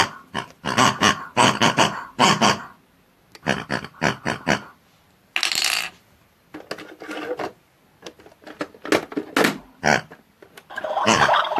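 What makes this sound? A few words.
puppet voice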